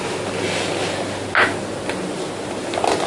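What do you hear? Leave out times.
Small wired bird-shaped cat toy jerking about on a wooden floor, giving sharp plastic clicks and taps in small groups, about a dozen in all.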